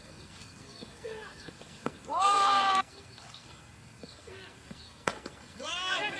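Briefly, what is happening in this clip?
Cricket players shouting across the field as a ball is bowled.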